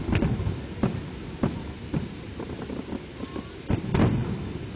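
Aerial fireworks going off: a string of sharp bangs at irregular intervals, about seven in five seconds, each trailing into a low rumble, the loudest two close together near the end, over a steady background hiss.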